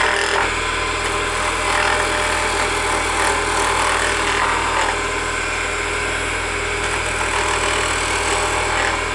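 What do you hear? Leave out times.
Wood lathe running with a steady motor hum while a gouge takes shaping cuts on a spinning piece of green wood.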